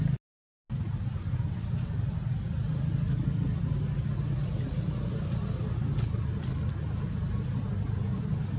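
Steady low rumble of background noise, cutting out completely for about half a second near the start. Near the end comes one short, high squeak that falls in pitch.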